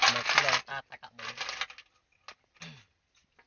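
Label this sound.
smacks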